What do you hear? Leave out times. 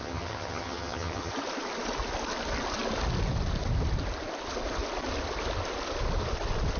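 Shallow river running and gurgling over stones, a steady rush of water.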